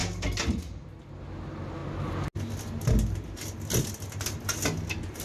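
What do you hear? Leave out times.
Steel chequer-plate drain cover being worked at with a metal tool: a run of sharp metallic knocks and scrapes.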